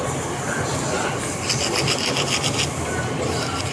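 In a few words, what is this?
scratching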